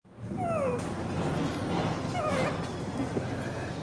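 Baby macaque giving two short calls that each fall in pitch, the second coming a little under two seconds after the first.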